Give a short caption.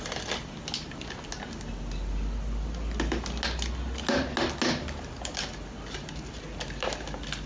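Milk tea with tapioca pearls being poured from a cup and a glass into a plastic gallon jug: liquid splashing and filling, with light clinks and taps of the containers.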